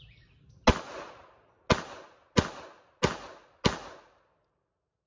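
Five handgun shots fired one after another, the gaps shortening from about a second to just over half a second. Each crack trails off in a short echo.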